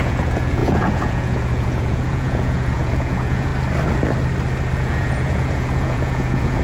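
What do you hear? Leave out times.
Jeep Wrangler JKU's V6 engine running at low speed as it crawls over rocks through a shallow creek, with running water and scattered knocks of tyres on stone.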